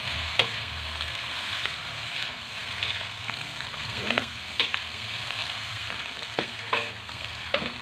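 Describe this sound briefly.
Fried rice sizzling in a wok while a metal spatula stirs and scrapes it, with sharp clicks of the spatula against the pan.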